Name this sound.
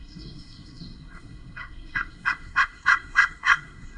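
turkey call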